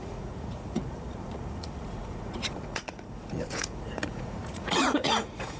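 Unicycle pedal being loosened from its crank with a pedal spanner: a single sharp metallic click about three seconds in, then a few faint knocks. Near the end comes a short cough.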